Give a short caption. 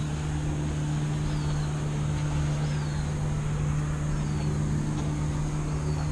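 Outboard motor of an aluminum fishing boat running steadily at idle, a constant low hum.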